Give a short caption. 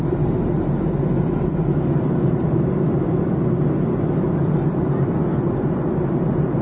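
Steady cabin noise of a jet airliner in cruise: a constant rush of airflow and a low engine drone, heard from inside the cabin at a window seat.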